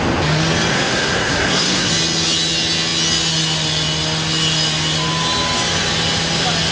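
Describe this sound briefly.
Power saw cutting into a burned car's metal body.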